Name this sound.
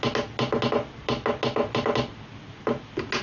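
push button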